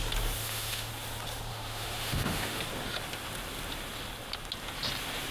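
Plastic kayak being dragged over tall dry grass, with rustling, crackling stems and scattered snaps and footfalls as it is pulled along.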